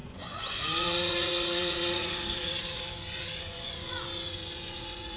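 Motor and propeller of a radio-controlled model plane spinning up with a short rising whine about half a second in, then running at a steady pitch in flight. Wind rumbles on the microphone underneath.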